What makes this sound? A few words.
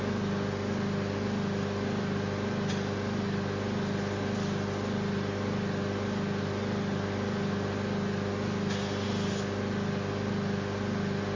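vacuum pump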